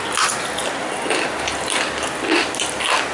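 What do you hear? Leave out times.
A person chewing a mouthful of chicken biryani eaten by hand: irregular sharp mouth smacks and clicks.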